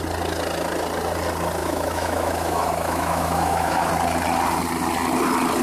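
Helicopter coming in to land, its rotor giving a steady low beat under the engine's hum, growing slightly louder in the second half as it nears the ground.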